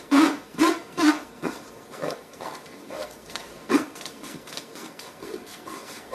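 Fingers rubbing a strip of tape down onto the FEP film stretched in a resin-printer vat: a series of short rubbing strokes, the loudest three close together about half a second in, then fainter ones.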